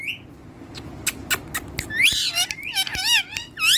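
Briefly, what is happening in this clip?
Caged rose-ringed (Indian ringneck) parakeets squawking and chirping.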